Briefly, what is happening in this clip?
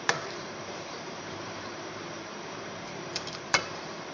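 A spoon stirring custard in a metal pot, knocking against the pot's side in scattered sharp clicks, sometimes several in quick succession, over a steady low hiss.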